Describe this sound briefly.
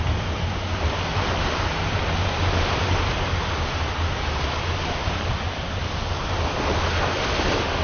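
Wind buffeting the microphone with a low rumble, over the wash of a choppy, whitecapped sea.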